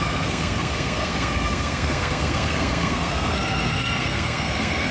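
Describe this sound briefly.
Otokar Kent C 18 articulated city bus's diesel engine running as it pulls away from a stop and drives off, with steady street traffic noise around it.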